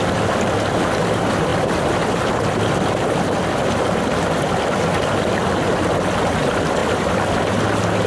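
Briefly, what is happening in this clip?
Water pouring steadily from a lake's outlet pipe and splashing onto the water below, an even, unbroken splashing noise.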